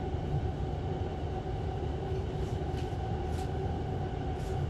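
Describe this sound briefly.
Steady running noise inside a GTX-A train carriage travelling through a tunnel.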